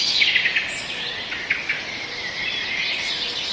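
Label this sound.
birds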